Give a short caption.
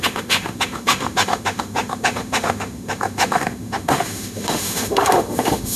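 Scissors cutting a paper sheet in quick, repeated snips as the white border is trimmed off.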